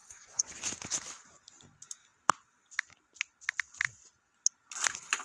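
Scattered short clicks and brief rustling noises, irregular and without any steady rhythm, with a denser cluster near the end.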